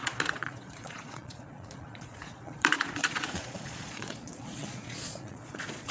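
Magnet-fishing rope and gear being handled at an iron railing: short knocks and scrapes just after the start, and a sharp clatter about two and a half seconds in, the loudest sound.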